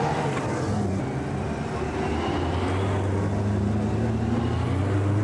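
Honda Gold Wing touring motorcycles riding past one after another at low speed. The pitch of one drops as it passes; then a low, steady engine note with a rising pitch as the next one pulls through.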